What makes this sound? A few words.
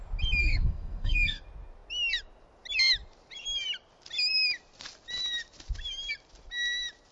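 eagle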